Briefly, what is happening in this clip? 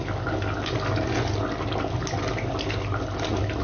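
Silicone spatula stirring thick chickpea gravy in an aluminium pot: soft wet sloshing with small scattered clicks. A steady low hum runs underneath.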